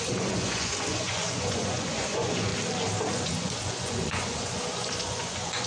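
Ghee and groundnut oil sizzling in a kadai around curry leaves, green chilli, ginger, cashews, cumin and pepper: the tempering for venpongal. It makes a low, even sizzle with scattered small pops, stirred with a spatula.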